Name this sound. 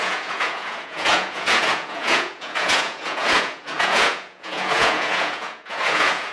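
chains in tank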